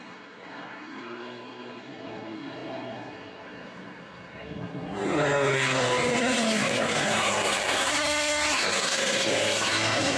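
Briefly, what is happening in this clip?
MotoGP racing motorcycle engines running at high revs on track.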